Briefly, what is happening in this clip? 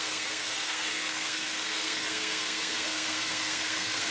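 Large log band sawmill running, its blade sawing through a log on the carriage: a steady sawing hiss over a machine hum.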